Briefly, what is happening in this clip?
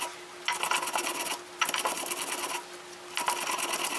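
Stone roller of a sil-nora grinding stone grinding mustard seeds, spices and onion into a paste on the flat stone slab.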